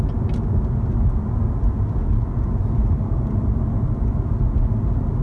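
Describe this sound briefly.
2014 Chevrolet Corvette's 6.2-litre V8 and its tyres giving a steady low rumble while driving at an even pace. Scattered light clicks and knocks run through it.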